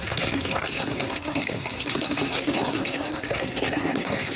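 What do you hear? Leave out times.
Water running steadily from a tap into a bathtub as it fills.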